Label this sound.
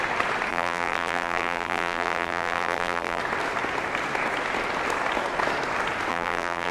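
applause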